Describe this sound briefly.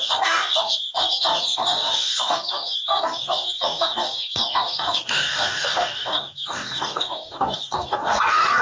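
Backyard chickens clucking.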